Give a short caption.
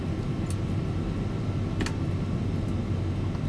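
Steady low rumble of engine and airflow noise inside a Boeing 777-200's economy cabin in flight, with a faint steady high tone over it and a few faint ticks scattered through it.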